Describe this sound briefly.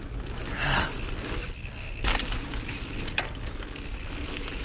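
Mountain bike ridden fast down a trail, heard from an onboard action camera: steady wind rush on the microphone and tyre noise, with sharp clattering knocks from the bike over bumps several times.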